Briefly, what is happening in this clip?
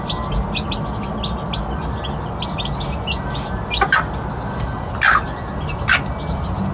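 Gamefowl hen and her chicks: short, scattered clucks and peeps over a low steady background.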